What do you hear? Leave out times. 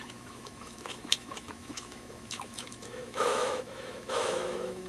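A person chewing mouthfuls of scrambled eggs, with scattered small clicks.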